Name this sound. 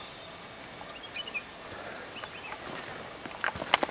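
bird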